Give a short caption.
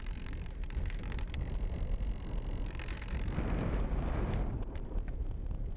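Airflow buffeting the microphone of a small camera riding on a model aircraft in flight.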